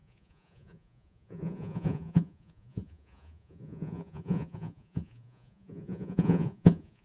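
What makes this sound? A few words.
soap carving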